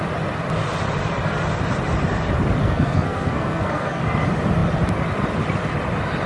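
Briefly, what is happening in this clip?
Low, steady drone of a large RoRo cargo ship's engines as it passes close by, with a constant hum and outdoor rumble.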